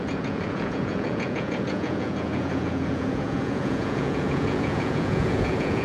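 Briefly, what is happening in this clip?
Heavy truck hauling a trailer of cut steel bridge girders.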